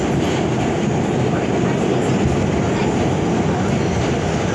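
R46 subway car running at speed, heard from inside the car: a steady rumble of wheels on rail and car body.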